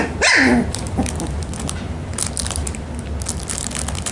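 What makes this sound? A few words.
puppy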